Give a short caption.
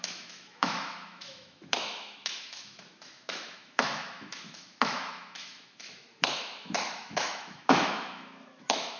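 Dance footwork.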